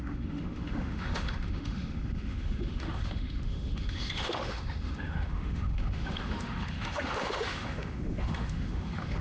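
Small waves lapping and sloshing against a rocky shoreline, with a steady wind rumble on the microphone. Two louder washes come about four and a half and seven and a half seconds in.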